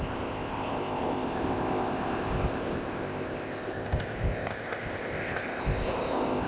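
Surf breaking and washing up the beach in a steady rush, with wind gusting on the microphone.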